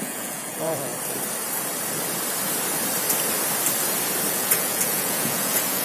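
The flood-swollen Ciliwung River rushing past in a fast, heavy torrent of muddy water, a steady, even rush of water noise.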